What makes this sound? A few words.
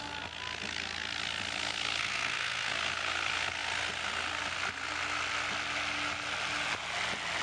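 airplane engine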